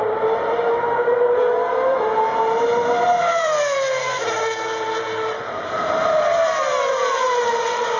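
Formula 1 cars running at high revs on the circuit, their high-pitched engine note carrying throughout. Cars pass with the pitch dropping as they go by, about two and a half seconds in and again about six and a half seconds in.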